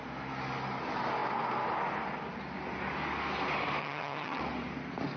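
Road traffic passing by: two vehicles go by in turn, each a rising and fading rush of noise, the first peaking about one and a half seconds in, the second about four seconds in.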